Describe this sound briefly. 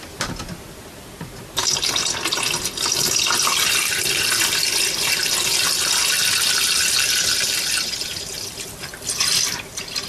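Liquid pouring and splashing into a plastic bucket as oak-bark tannin solution is added: a long steady pour, a shorter one, a couple of knocks.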